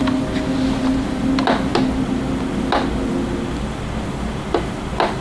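Computer keyboard: about six single key presses, spaced irregularly, each a short sharp click, over a faint steady low hum that fades out about halfway through.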